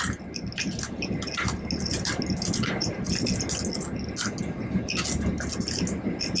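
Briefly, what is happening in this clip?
Pumpkin seeds being tipped from a small glass bowl and spread over batter in a loaf pan, making a scatter of small, irregular clicks and light rattles.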